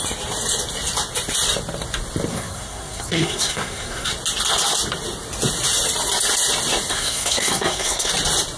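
A thin stream of tap water splashing into a stainless steel sink as a cat bats at it with its paw, making irregular taps and splatters, with a sharper knock about three and a half seconds in.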